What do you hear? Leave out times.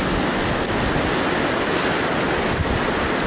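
Snowstorm wind: a steady hiss of blowing weather with uneven low rumbling gusts buffeting the microphone, and scattered light ticks.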